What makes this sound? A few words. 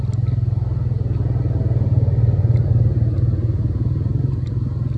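engine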